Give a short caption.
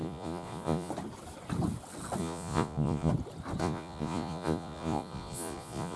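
Wind on the microphone and water against a small boat's hull, with irregular knocks and gusts.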